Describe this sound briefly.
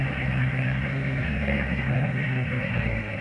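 Four-wheel farm tractor engine running steadily while it tills a wet, muddy field.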